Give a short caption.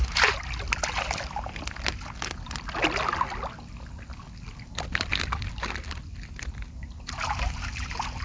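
Water sloshing and splashing, with irregular sharp splashes, a few louder ones standing out, over a steady low rumble.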